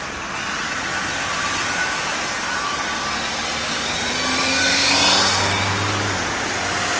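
Street traffic at an intersection, with a car passing close: its engine and tyre noise grows louder to a peak about five seconds in, then eases off.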